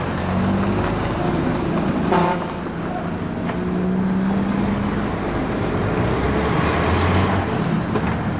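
A saloon car's engine running as the car drives slowly past close by, growing louder about six and a half seconds in. There is a brief toot about two seconds in.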